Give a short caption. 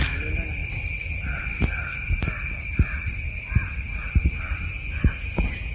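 Outdoor forest ambience: a steady high-pitched insect drone.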